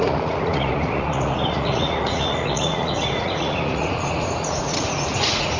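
Woodland ambience: many songbirds chirping in short, quick notes over a steady background hiss.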